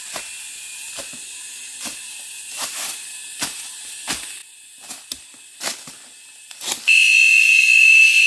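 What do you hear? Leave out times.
Scattered light clicks and rustles.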